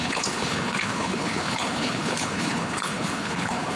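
A person chewing toasted, buttered bread, with about a dozen irregular crunches.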